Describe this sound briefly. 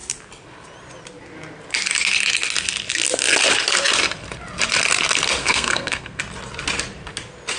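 Wrapper layers and packets of an L.O.L. Surprise toy ball crinkling and tearing as they are peeled off by hand.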